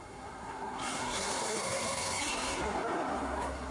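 Cordless drill working into the edge of an MDF cabinet. Its motor whines steadily for about two seconds, starting about a second in, then winds down in pitch as it stops.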